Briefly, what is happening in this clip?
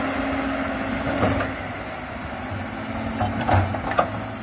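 Komatsu tracked excavator's diesel engine running steadily as the machine digs and swings, its pitch shifting a little with the load.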